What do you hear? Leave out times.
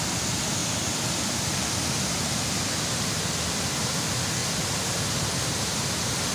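Waterfall: water pouring down a rock face and crashing at its foot, a steady, unbroken rushing noise.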